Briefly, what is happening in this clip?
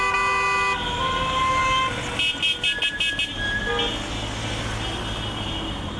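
Car horns honking as a convoy of cars drives slowly past.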